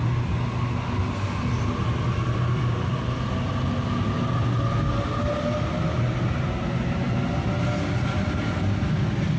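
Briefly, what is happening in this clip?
Sydney Trains Waratah double-deck electric train at the platform and pulling away.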